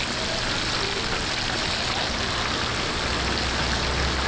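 Flour-coated pork rolls deep-frying in a wide wok of hot oil, the oil bubbling and sizzling steadily, with a low steady hum underneath.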